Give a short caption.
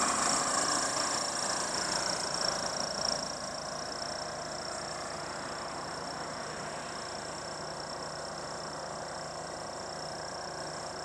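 Van-mounted high-pressure hot-water marker-post cleaner running, its engine and spray unit going steadily with a high-pitched whine over the engine note.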